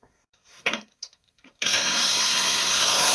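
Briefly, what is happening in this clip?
Electric drill boring holes through a steel knife blank.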